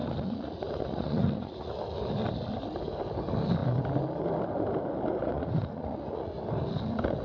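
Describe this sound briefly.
Plarail toy train with an onboard camera car running along blue plastic track: the battery motor whirs and the wheels roll and rattle on the track joints and curves, heard close up from the train itself, with a thin high whine that comes and goes.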